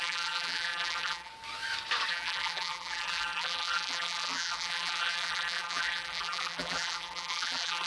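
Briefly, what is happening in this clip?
Kyosho Mini-Z RC cars' small electric motors whining and squealing, many overlapping pitches rising and falling as the cars accelerate and brake around the floor, with brief lulls.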